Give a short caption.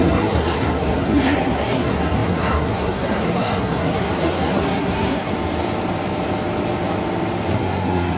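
MTR M-Train electric multiple unit heard from inside the car, running through a tunnel and slowing for a station.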